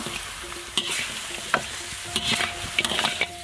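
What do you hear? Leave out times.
Metal spatula scraping and knocking against a wok while pork trotters stir-fry in hot oil, with irregular strikes and swelling bursts of sizzling.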